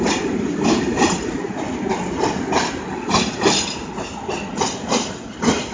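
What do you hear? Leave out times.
Freight train of PKP Cargo hopper wagons rolling past, the wheels clacking over the rail joints in quick pairs over a steady rumble.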